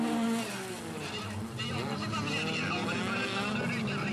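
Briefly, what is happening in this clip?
Several race car engines revving hard on a dirt bilcross track, their pitch climbing and dropping again and again as the cars accelerate, shift and lift off for corners.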